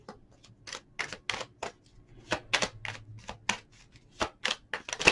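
Tarot cards shuffled by hand: a run of irregular crisp clicks and snaps from the card edges, growing denser and loudest near the end.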